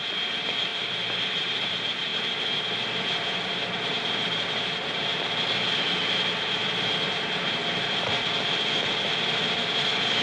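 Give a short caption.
Steady mechanical drone with a high whine, like a large machine running.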